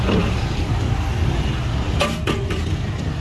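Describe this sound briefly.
Street traffic ambience: a steady low rumble of passing vehicles.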